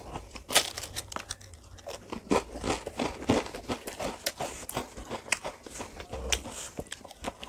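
Close-miked eating of ice cream: irregular crunching bites and chewing, a dense run of sharp clicks with the loudest bites about a second and a half, two and three seconds in.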